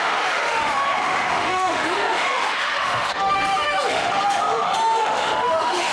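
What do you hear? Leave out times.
Basketball game sound in a gym: crowd chatter and shouts over a steady din, with short squeaks of sneakers on the hardwood court and the ball bouncing.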